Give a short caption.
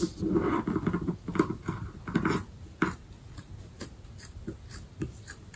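Hands handling a cut t-shirt and craft materials.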